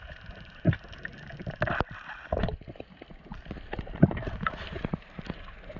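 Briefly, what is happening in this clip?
Muffled underwater sound picked up through a camera housing: a low water rush and hiss with many scattered sharp clicks and knocks.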